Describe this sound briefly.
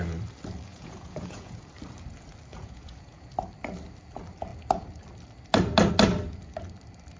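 Wooden spatula stirring sardines in tomato sauce in a stone-coated nonstick pan.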